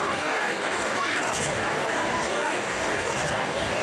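Spectator chatter over a light pro stock pulling tractor's diesel engine running at idle.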